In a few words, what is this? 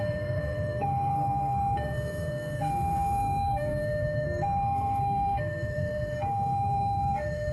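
crossing alarm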